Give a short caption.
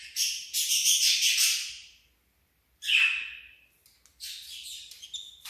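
Cockatiels calling in four rough, squawking bouts.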